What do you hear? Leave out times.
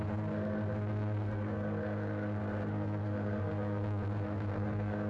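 Honda CBR 125R's single-cylinder engine running at a steady pitch as the motorcycle cruises at constant speed, heard loudly from the rider's position.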